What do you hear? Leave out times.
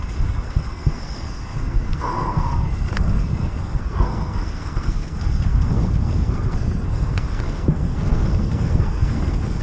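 Wind buffeting the microphone over the rumble of a bike riding fast down a dirt trail.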